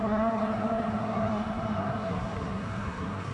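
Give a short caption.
Forage harvester and tractor engines running steadily under load as chopped maize is blown from the harvester spout into a tractor-drawn trailer.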